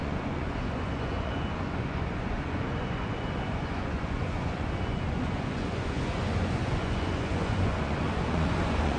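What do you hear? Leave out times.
Steady road traffic noise from passing cars.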